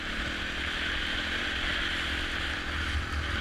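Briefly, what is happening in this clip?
Honda trail bike's engine running steadily on a gravel track, heard under a constant rush of wind over the on-bike camera.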